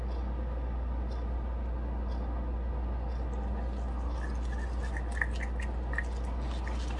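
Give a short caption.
Steady low hum of room tone.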